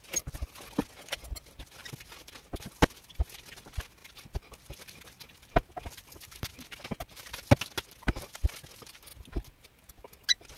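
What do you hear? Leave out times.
Spiced minced-meat mixture being squeezed and shaped by hands in disposable plastic gloves: faint, irregular squelches and pats, with small taps as the shaped pieces are set down on a tray.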